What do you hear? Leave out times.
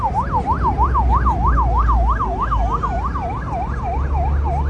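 Ambulance siren in a fast yelp.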